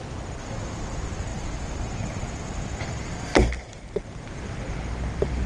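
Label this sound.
arrow impact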